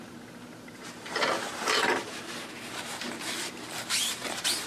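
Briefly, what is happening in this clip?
Metal lathe running under a light finishing cut, a steady high-pitched machine whine.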